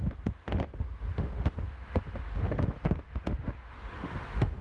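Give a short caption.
Wind buffeting the microphone in uneven gusts, over the low rumble of a car driving along the road.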